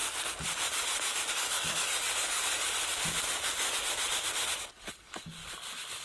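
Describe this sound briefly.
Coarsely ground wheat being shaken and tossed in a reed winnowing tray (chhaj): a dense rustling hiss of grain sliding across the reed, steady in some stretches and broken into quick rhythmic shakes in others. This is the winnowing that sorts husks and the coarsest bits from the cracked wheat.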